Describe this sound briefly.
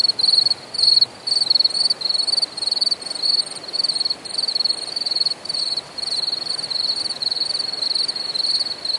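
A cricket singing.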